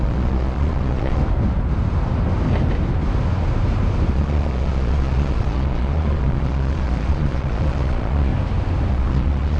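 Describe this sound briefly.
Car driving along a road: a steady, deep rumble of engine and tyres, with wind noise over it.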